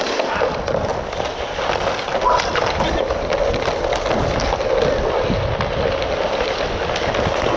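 Inline skate wheels rolling steadily over plastic sport-court tiles, with frequent sharp clicks of a hockey stick handling the puck.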